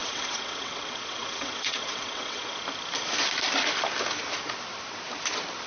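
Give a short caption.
Stiff Dacron sail cloth crinkling and rustling under the hands during hand-sewing: a few short, sharp crinkles with quiet gaps between.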